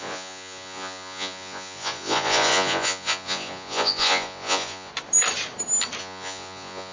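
Back screen door being unlatched and pushed open: a quick run of clicks, knocks and rattles, loudest about two and a half seconds in, with another sharp knock a little later.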